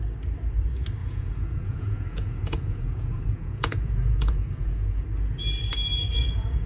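Small sharp plastic-and-metal clicks, about a dozen spread irregularly, as a phone's flex-cable connectors are pressed and snapped onto the motherboard, over a steady low hum. Near the end a thin high-pitched tone sounds twice.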